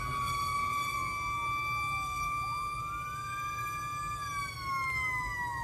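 Fire engine sirens wailing in two tones: one held high note that begins to sink about two thirds of the way in, and a second that rises and falls slowly, over the low rumble of the truck's engine.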